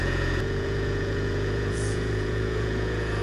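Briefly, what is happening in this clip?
BMW R1200R LC's boxer-twin engine running under way at road speed.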